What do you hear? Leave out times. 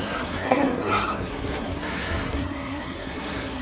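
Freight train of loaded car-transporter wagons rolling past, a steady rumble and clatter of steel wheels on the rails with a couple of brief wheel squeals.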